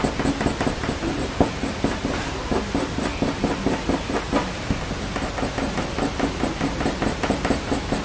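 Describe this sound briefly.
Faber-Castell Polychromos coloured pencil scratching on hot-press watercolour paper in rapid, short repeated strokes, drawing hedgehog fur.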